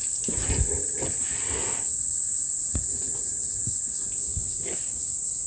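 A steady high-pitched insect chorus, with irregular footsteps scuffing underneath.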